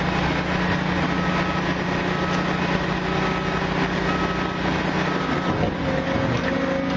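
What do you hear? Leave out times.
Drilling rig machinery running with a loud, steady drone on the rig floor while casing is run in.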